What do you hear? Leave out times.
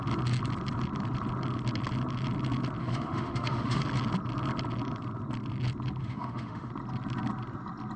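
Mountain bike rolling over a dirt and gravel track, heard close to the bike: a steady loud rumble of tyre and frame vibration, with many small rattles and clicks from loose stones.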